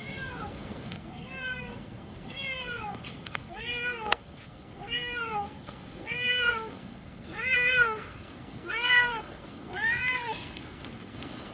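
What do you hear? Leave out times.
Siamese cat meowing over and over.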